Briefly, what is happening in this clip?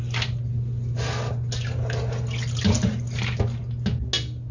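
Soybean sprouts being washed by hand in a stainless bowl of water in a sink: irregular splashing and sloshing with knocks against the bowl, one of them loud.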